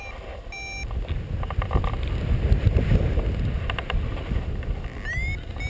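Airflow buffeting the microphone of a paraglider in flight, with a paragliding variometer sounding a few short high climb beeps over it, one rising in pitch about five seconds in.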